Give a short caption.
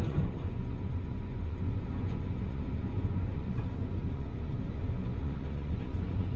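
Diesel engine of a John Deere tracked excavator running steadily under load while it digs frozen gravel.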